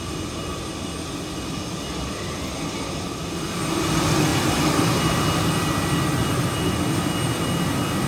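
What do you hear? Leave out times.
Steady whine and rushing air of a parked jet airliner heard at the aircraft door.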